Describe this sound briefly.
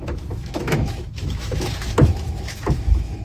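Handling noise from faucet supply-hose fittings being hand-tightened.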